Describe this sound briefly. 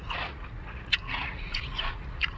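Mister Potato sweet potato crisps dipped in McFlurry ice cream being chewed with crackly crunching, over a steady low hum.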